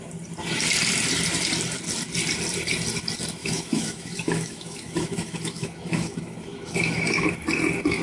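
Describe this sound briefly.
Thin stream of cold water running from a bathroom sink faucet into the basin and down the drain, chasing sulfuric acid poured into a slow drain.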